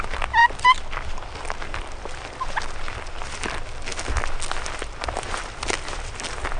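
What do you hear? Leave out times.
Turkey calls.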